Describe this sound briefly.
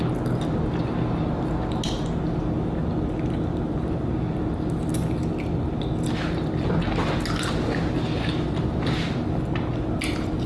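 Eating sounds: biting into and chewing a sauce-glazed chicken wing dipped in a creamy Parmesan sauce.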